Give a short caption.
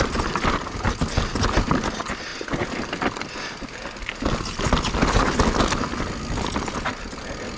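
Full-suspension mountain bike (Giant Reign Advanced Pro 29) rolling fast down rocky dirt singletrack: tyres crunching over dirt and rock, with frequent knocks and rattles from the bike as it drops over rock steps.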